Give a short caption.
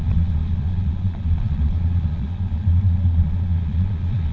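Steady low rumble of a car driving on a paved road, engine and tyre noise heard from inside the cabin.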